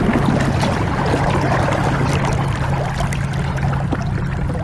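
Water rushing and splashing against a small boat's hull as it moves over calm water, with a steady low hum beneath.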